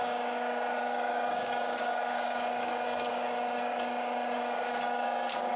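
Kids' ride-on excavator's motor and hydraulics running with a steady whine as the boom and bucket move, with a few sharp clicks along the way.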